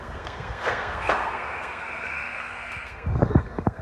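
Ice rink's end-of-game horn sounding steadily for about a second and a half over crowd noise, as the third-period clock runs out. Loud thumps of the recording phone being handled follow near the end.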